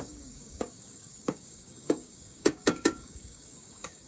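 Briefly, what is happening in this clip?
Metal spoon knocking and scraping against a steel cooking pot as its contents are stirred.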